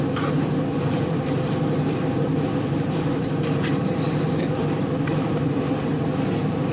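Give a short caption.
A steady mechanical hum with several held tones, like a fan or motor, runs throughout. Over it come scattered light taps of a knife slicing tomatoes on a cutting board.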